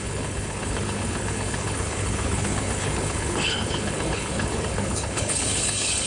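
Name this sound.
lathe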